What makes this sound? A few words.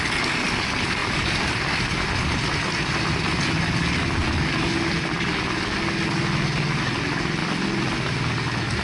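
rain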